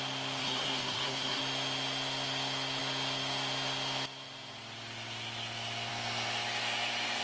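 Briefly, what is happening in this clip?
Dremel-type rotary tool running steadily with a diamond burr grinding into wet Welsh slate: a motor hum under a gritty grinding hiss.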